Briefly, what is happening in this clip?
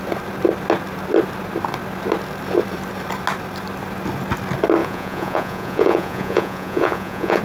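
Biting and chewing of fired clay diya pieces dipped in red clay paste: irregular sharp crunches, some in quick clusters with quieter gaps between.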